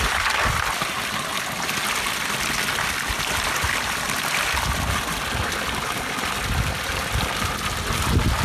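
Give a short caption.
Water running steadily into a steel bowl of freshly caught snails as they are rinsed and stirred by hand, with overflow splashing onto the ground.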